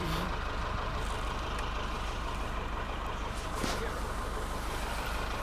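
Engine of a tracked all-terrain vehicle idling steadily, a constant low rumble.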